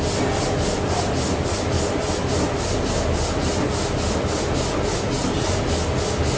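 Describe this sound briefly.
Neixo A3 direct-to-garment flatbed printer at work.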